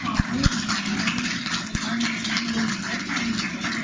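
Light, scattered applause from a small gathering, with a few dull bumps in the first second.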